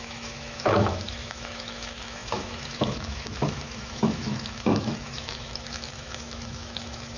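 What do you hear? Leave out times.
Crushed ginger, garlic and green chillies sizzling in hot oil in a frying pan.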